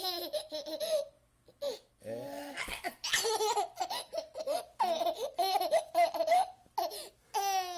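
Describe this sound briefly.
Toddler laughing in repeated high-pitched fits, rapid breathy pulses and squeals, with short pauses between bouts to catch breath.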